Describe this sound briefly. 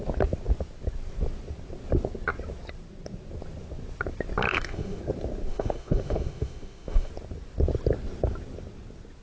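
Muffled water sounds through an action camera's waterproof housing.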